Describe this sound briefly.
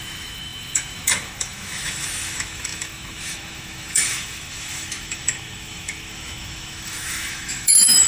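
Hex key clinking and scraping against a motorcycle platform footpeg and its mount while the peg is bolted on.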